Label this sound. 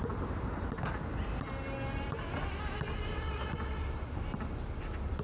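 basketball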